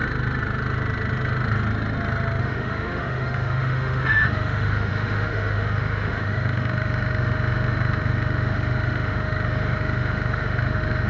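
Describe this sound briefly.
Case 442 garden tractor's engine running steadily while its front-mounted snowblower throws snow, heard from inside the tractor's cab, with a steady whine over the engine.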